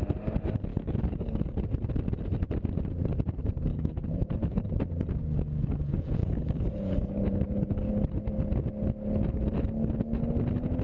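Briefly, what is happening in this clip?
A car's engine pulling under acceleration over a heavy rush of road noise.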